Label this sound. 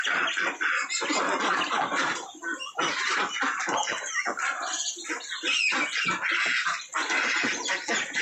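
duck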